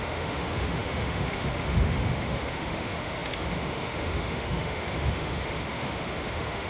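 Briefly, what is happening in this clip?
Steady rain falling: a dense, even hiss.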